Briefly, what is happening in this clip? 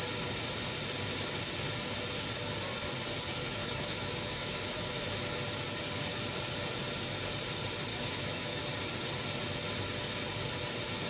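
Maize milling plant machinery running: a steady, loud mechanical hum and hiss with a few faint steady tones, unchanging throughout.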